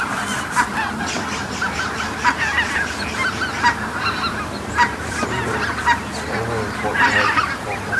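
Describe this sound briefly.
A large flock of snow geese with Ross's geese calling nonstop, a dense chorus of many short overlapping calls with no break.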